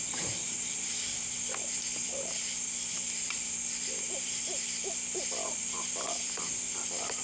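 Night chorus of insects buzzing steadily and high-pitched, with a run of short croaks from frogs in the second half and a few sharp clicks.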